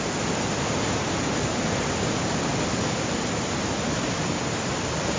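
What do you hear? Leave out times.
Niagara Falls pouring onto the boulders at its base, heard close up as a loud, steady rush of water.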